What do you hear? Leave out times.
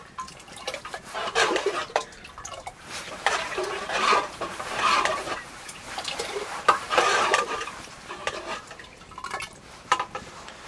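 A metal ladle stirring and scooping inside a metal kettle of liquid.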